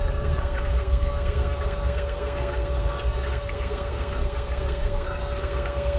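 Water trickling and lapping against a small boat, over a steady low hum and a fluctuating low rumble.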